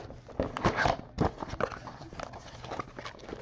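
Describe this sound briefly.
Hands unwrapping and opening boxes of 2014 Finest baseball cards: plastic wrap crinkling and tearing, cardboard boxes and card packs rustling, with irregular sharp clicks and snaps.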